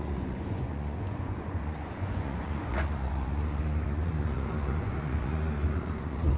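Steady low rumble of road traffic, with a faint click midway and a short knock near the end.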